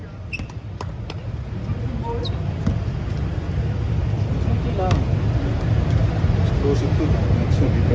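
Outdoor basketball court ambience: a steady low rumble under faint, scattered voices of players, with a few sharp clicks and short squeaks from the court.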